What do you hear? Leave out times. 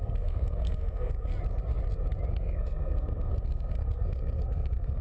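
Wind rushing over the microphone of a camera mounted on a moving bicycle: a loud, steady low rumble.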